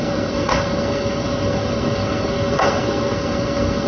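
Plastic squeeze bottle dispensing a thin sauce, giving two short sharp pops about two seconds apart over a faint steady hum.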